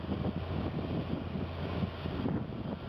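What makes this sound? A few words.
bulldozer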